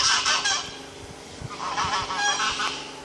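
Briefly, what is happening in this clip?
Geese honking in three bouts of rapid repeated calls, over a steady low hum.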